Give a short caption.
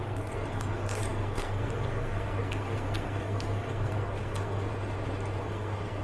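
Eating rice and dal by hand: fingers squishing and mixing the food on a plate, with scattered small wet clicks and mouth sounds, over a steady low hum.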